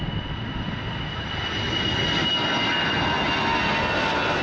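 Twin-engine jet airliner at takeoff thrust as it rotates and lifts off, growing louder over the first two seconds, with a high engine whine that dips slightly in pitch as it passes.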